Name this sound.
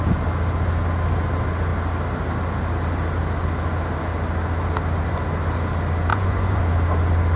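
crow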